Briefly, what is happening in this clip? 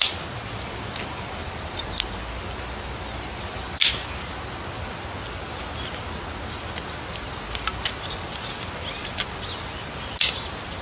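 Sharp cracks of wood at a small campfire being rekindled with sticks: four loud single snaps spread out, with fainter small ticks and pops between.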